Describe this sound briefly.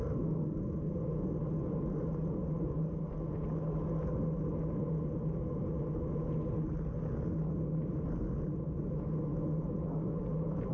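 Steady, loud, low rumble of wind buffeting the microphone of a camera riding along on a road bicycle, mixed with the hum of the tyres on the road.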